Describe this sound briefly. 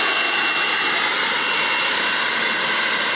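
Corded electric leaf blower running steadily with a high whine over the rush of air.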